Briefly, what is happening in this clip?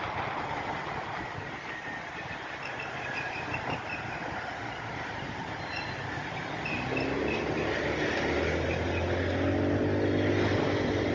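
Small motorcycle engine running under way in city traffic, with road and wind noise.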